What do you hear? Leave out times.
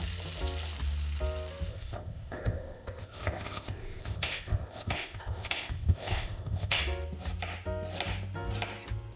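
Raw potato cubes sizzling as they fry in hot sunflower oil in a nonstick pan, stirred now and then with a plastic spatula.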